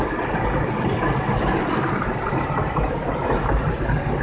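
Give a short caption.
Steady road noise inside a moving car: tyres on the pavement and the engine running, with small bumps and rattles.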